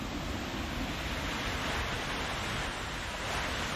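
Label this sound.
stream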